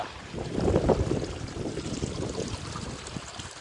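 Wind buffeting the microphone in gusts: an uneven low rumble, strongest about a second in.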